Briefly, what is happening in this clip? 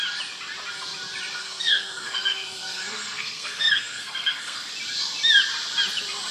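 Toucan giving its territorial call.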